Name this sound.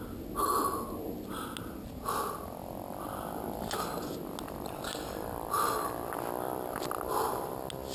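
breathing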